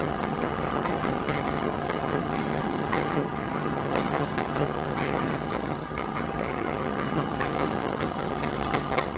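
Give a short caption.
R32 subway car running at speed along elevated steel track, its wheels clicking over rail joints.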